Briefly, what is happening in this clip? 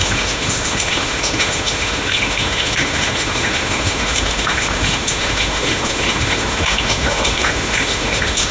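Steady rain falling: an even hiss with many sharp, close drop hits scattered through it.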